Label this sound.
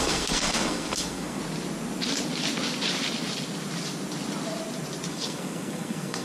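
rustling vegetation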